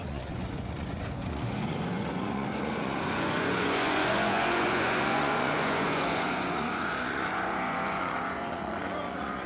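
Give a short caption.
Two drag-racing cars launching off the line and accelerating hard down the strip, their engines revving up through the gears.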